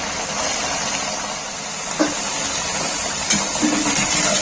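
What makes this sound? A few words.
deep frying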